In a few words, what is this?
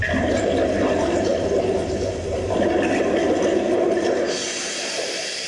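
water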